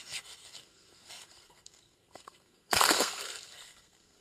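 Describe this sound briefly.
Water splashing and sloshing as a barbel is lowered by hand into the river and released.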